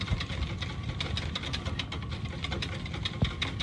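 Whisk beating eggs in a stainless steel bowl, a rapid, steady clicking of the wires against the metal, while hot milk is poured in to temper the eggs.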